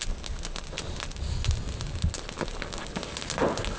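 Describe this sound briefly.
Small campfire of dry twigs, moss and birch sticks crackling as it burns, with many irregular sharp snaps and pops.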